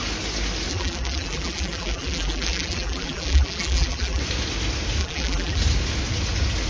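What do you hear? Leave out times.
Steady rain falling.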